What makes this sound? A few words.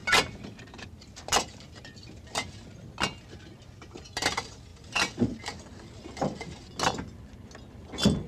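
bricks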